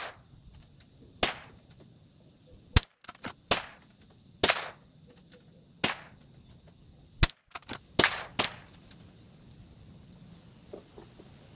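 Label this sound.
gunshot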